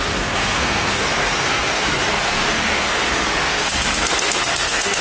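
Continuous-spark igniter firing across its two wire leads: a rapid run of sharp snapping clicks, about eight a second, starting near the end, over a steady hiss.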